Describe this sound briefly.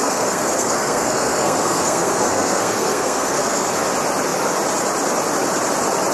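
Steady ambient noise of an outdoor diving venue: an even hiss with no distinct events.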